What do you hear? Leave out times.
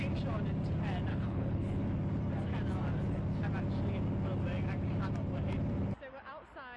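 Very loud, steady low drone of a moving vehicle heard from inside the cabin, with voices talking faintly underneath.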